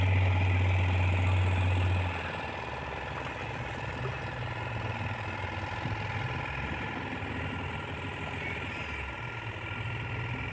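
Motorboat engine running steadily as the boat cruises. A deep, loud drone stops suddenly about two seconds in, leaving a quieter, even engine hum.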